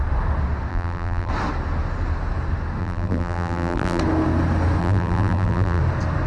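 Loud, steady low rumble, with two short sharp snaps about one and a half and four seconds in: the brittle plastic spacer of an electric fan motor cracking as it is cut.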